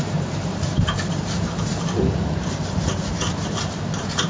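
Repeated scratchy rubbing strokes of dust being scrubbed off the inside of a subwoofer cabinet, with a single knock about a second in and a steady low hum underneath.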